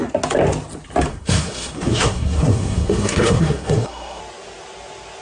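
Irregular knocks, clicks and rustling of small objects being handled and picked up, as makeup things are gathered to move elsewhere. It stops suddenly about three and a half seconds in, leaving a faint steady room hiss.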